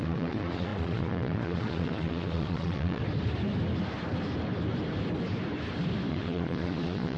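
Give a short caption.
Dense, steady wall of rumbling noise, heaviest in the bass, from an experimental tape piece built from radio and field recordings processed in real time.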